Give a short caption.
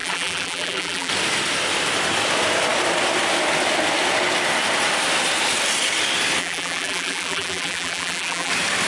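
Several battery-powered Plarail toy Shinkansen trains running together on plastic track: a dense, steady mechanical whir of their small motors and gears, swelling and easing a little as trains pass close.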